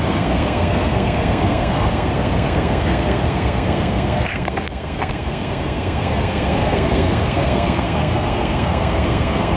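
Loud, steady roar of Niagara's American Falls pouring onto the rocks and churning the river, heard from a boat below it with wind rushing on the microphone. The roar eases a little near the end.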